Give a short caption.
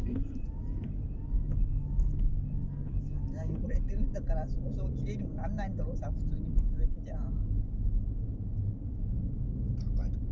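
Car engine and road noise heard from inside the cabin while driving, a steady low rumble.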